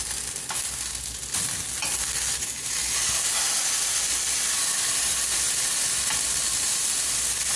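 Salmon fillets frying in a non-stick fry pan with no oil, a steady sizzle, with a few light clicks of metal tongs as the fillets are turned. The sizzle gets louder about three seconds in, as the first fillet goes down on its unseared side.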